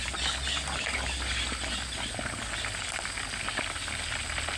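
Pork pieces deep-frying in a large wok of hot oil, a dense steady crackle. A metal ladle clinks against the wok and strainer a couple of times while the pieces are lifted out.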